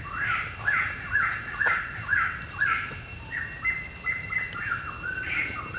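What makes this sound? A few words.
bird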